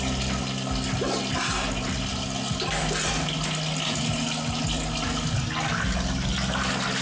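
Gurgling, rushing water with repeated splashy surges, over a steady low drone.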